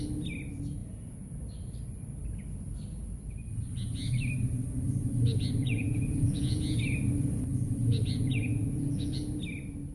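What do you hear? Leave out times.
Birds chirping in short, falling calls, repeated again and again. Beneath them is a low rumble with a steady high hiss, and both swell and fade several times.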